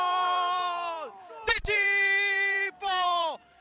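A football commentator's drawn-out goal cry in Spanish, one long shout held on a single pitch that falls away about a second in. After a sharp click, two more shorter held shouts follow, each dropping in pitch at its end.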